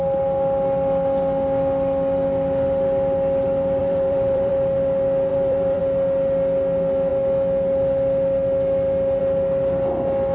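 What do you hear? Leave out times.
Offshore vessel's machinery running with a steady hum: one strong unchanging tone with several fainter tones over a rough noise.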